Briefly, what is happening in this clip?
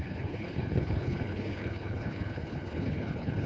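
Motorcycle being ridden along a road, its engine running steadily under a constant rush of wind noise.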